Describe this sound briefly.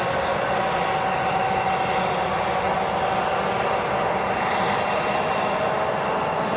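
Pacific National 81 class diesel-electric locomotives, with EMD two-stroke V16 engines, work a loaded container freight train towards the listener with a steady engine drone.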